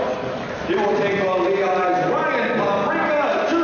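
A man's voice, sounding continuously with a brief dip just under a second in; its words cannot be made out.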